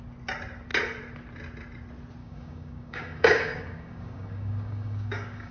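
Brass communion plates being set down and stacked, about five metallic clinks, each with a short ring. The loudest comes about halfway through.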